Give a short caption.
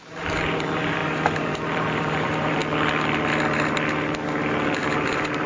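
Electric motor and propeller of a ParkZone T-28 Trojan radio-controlled model plane in flight.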